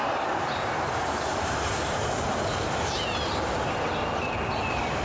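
Steady rushing of breath blown through a collapsible fire blowing tube onto hot coals and birch-bark tinder, fanning the leftover coals back into flame.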